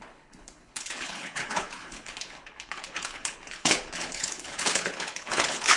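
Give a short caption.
Thin protective plastic film being peeled off an iMac's glass screen and handled, crinkling and crackling in long spells with a couple of quieter gaps.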